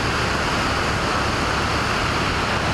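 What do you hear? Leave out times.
Single-engine propeller airplane in cruise flight: the piston engine and propeller drone steadily and loudly under a constant rushing noise, with no change in power.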